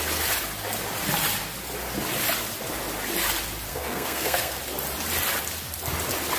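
Footsteps wading through standing water, with a slosh and splash at each stride, about one a second.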